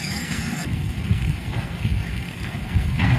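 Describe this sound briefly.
Fountain spray splashing into its pool over a steady low outdoor rumble.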